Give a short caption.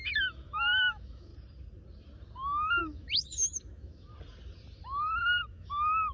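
Infant macaque cooing.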